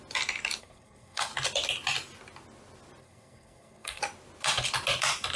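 Typing on a computer keyboard: short bursts of keystrokes with a pause of about two seconds midway.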